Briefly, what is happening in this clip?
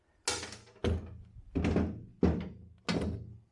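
Cordless drill motor whirring up briefly with a rising whine, driving off the nut that holds a grinding stone on a spindle.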